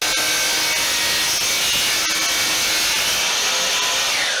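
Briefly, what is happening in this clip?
DeWalt sliding compound miter saw coasting down.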